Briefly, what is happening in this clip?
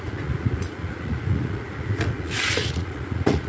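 Light kitchen handling sounds: scattered clicks and clinks of a steel tumbler and plastic containers of urad dal.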